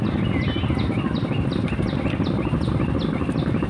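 A bird calling over and over, repeating a short high note about two or three times a second, over a steady low outdoor background noise.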